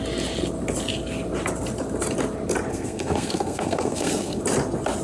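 Light handling noise from small wooden and plastic kit parts: scattered soft clicks and rustling as fingers fit a piece onto a yellow plastic spool. The clicks come more often in the second half.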